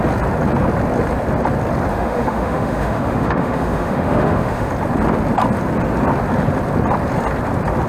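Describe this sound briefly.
Bicycle riding on a paved path: a steady rush of wind and tyre noise, with a few sharp clicks and rattles from the bike.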